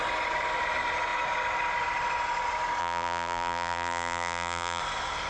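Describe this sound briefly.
Sound-equipped HO scale BNSF diesel locomotives running, their LokSound decoders playing diesel engine sound through the models' small speakers, with a steady high whine over it.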